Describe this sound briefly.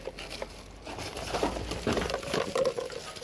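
Rummaging through rubbish in a bin: rustling and crinkling of bags and packaging with small knocks and clicks, in two busy spells.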